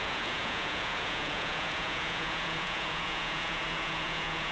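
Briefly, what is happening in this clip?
Loud, steady hiss of static on the FPV video link's audio channel, with a faint steady hum under it.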